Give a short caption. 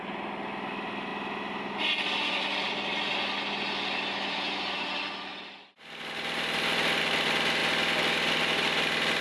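Tractor engine running steadily, turning the propeller shaft that drives a circular sawmill blade through double V-belts.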